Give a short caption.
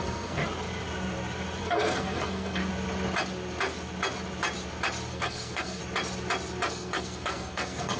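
Hydraulic rock breaker on an excavator hammering a boulder.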